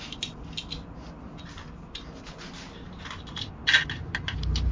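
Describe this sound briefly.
Metal hand tools clicking and scraping against an air-cooled Volkswagen engine case during teardown.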